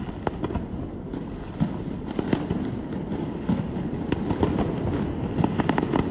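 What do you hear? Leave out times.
A fireworks display going off without pause.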